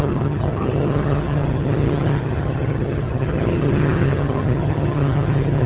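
A small motor scooter's engine running as it rides slowly past through a busy market aisle, growing louder toward the end, over the chatter of people around.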